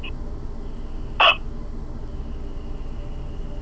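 A pause between phrases of Hmong kwv txhiaj singing: a faint steady background hiss, and about one and a half seconds in, one short, sharp vocal sound from the singer.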